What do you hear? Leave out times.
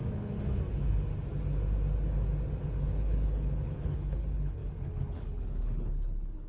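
Volvo B7TL double-decker bus heard from the upper deck.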